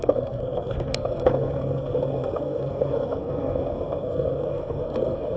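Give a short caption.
Steady road and wind noise of a bicycle ride picked up by a bike-mounted camera.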